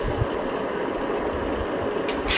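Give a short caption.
White plastic gooseneck desk lamp being handled and twisted: a couple of light clicks.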